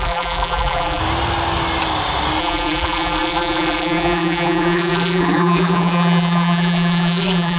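Skywing MXS radio-controlled aerobatic plane flying low past, its motor and propeller giving a steady hum that comes in about a second in, rises slightly in pitch, wavers briefly about five seconds in and dips near the end.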